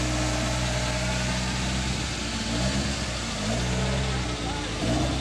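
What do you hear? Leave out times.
Rally-prepared 1980 Toyota Celica RA40's engine revving hard, its pitch repeatedly climbing and dropping with throttle and gear changes.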